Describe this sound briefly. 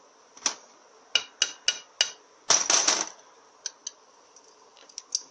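Light, irregular metal-on-metal taps as a split roll pin is tapped into a Powerglide valve body to retain a valve spring.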